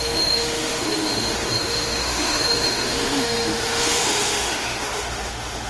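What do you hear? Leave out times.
Steady rain falling on pavement.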